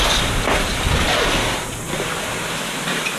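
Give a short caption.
Scuffs, knocks and rustling of a person moving through a cramped wooden structure, with low bumps from the jostled head-mounted camera.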